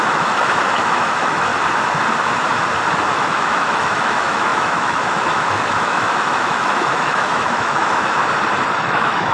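Shallow river rapids rushing steadily over a stony bed.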